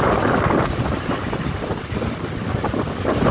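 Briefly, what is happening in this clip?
Wind buffeting the microphone on a moving open vehicle.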